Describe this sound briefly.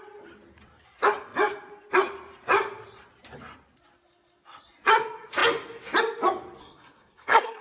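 A dog barking in quick runs of several barks.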